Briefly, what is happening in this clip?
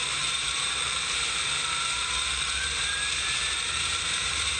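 Klimov TV3-117 helicopter turboshaft engines of a turbine pulling tractor idling: a steady jet whine over a rushing hiss.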